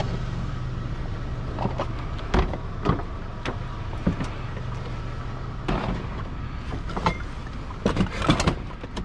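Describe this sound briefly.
Vehicle engine running with a steady low hum while driving.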